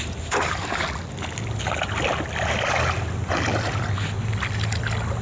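Shallow muddy water splashing and sloshing as a person wades and moves through it on foot, in an irregular run of splashes, heaviest about one and a half to two and a half seconds in.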